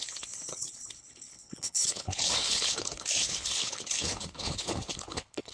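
Small clear plastic sachets of diamond-painting drills crinkling as they are handled and sorted. The rustling comes in two spells, the second louder, and stops about five and a half seconds in.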